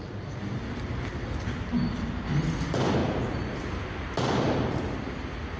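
A hand-held postmark stamp strikes twice on paper laid on a table, cancelling a commemorative postage stamp. The two sharp knocks come about a second and a half apart, the second louder, and each trails off in the room's echo.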